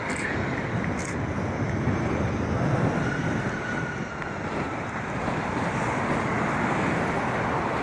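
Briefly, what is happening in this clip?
Boeing 737-700's CFM56-7B turbofan engines running as the jet taxis close by.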